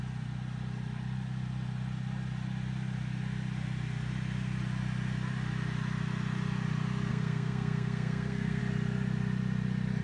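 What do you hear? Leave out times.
Sports-car engines idling together, a loud, steady low drone of exhaust with a fast even firing flutter and no revving.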